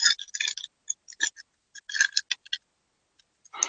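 Panini Illusions basketball trading cards handled and slid past one another: a run of light, sharp clicks and scratches in the first three seconds, then a short brushing slide near the end.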